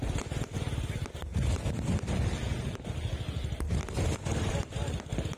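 Aerial fireworks going off: an irregular stream of sharp bangs and crackles from bursting shells over a low rumble.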